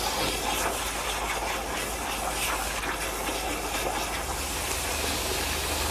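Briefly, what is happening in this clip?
Water jetting from a garden hose spray nozzle into a paddling pool, a steady hiss of spray hitting the water and the plastic liner.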